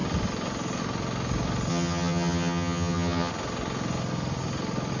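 Small gasoline engine running steadily, driving the pump that feeds the spray hose.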